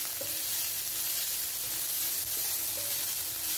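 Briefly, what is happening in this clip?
Cooked rice being stir-fried in ghee with fried drumstick leaves in a stainless steel pan: a steady sizzle, with repeated scrapes and clinks of a metal slotted spoon against the pan as it is stirred.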